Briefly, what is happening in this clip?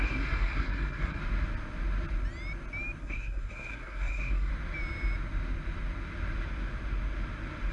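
Paragliding variometer beeping in quick runs of high beeps, three runs of about five or six beeps each, the sound it makes while the glider is climbing in a thermal. Steady wind rumble on the microphone runs underneath.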